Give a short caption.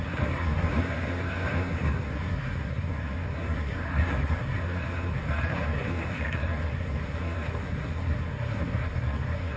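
Harley-Davidson V-twin engine running steadily at cruising speed, a deep low rumble, with wind rushing over the microphone.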